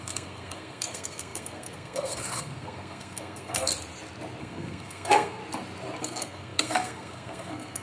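Metal spatula stirring and scraping a thick, crumbly coconut and makhana laddu mixture around a kadhai, with irregular scrapes and clinks against the pan.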